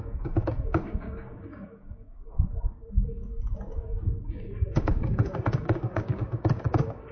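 Typing on a computer keyboard: irregular keystrokes, then a quicker continuous run of typing in the second half. A faint steady hum runs underneath.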